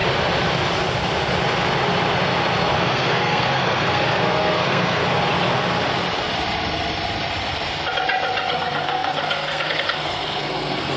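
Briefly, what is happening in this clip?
Steady mechanical noise of heavy equipment running, with a thin high steady tone throughout.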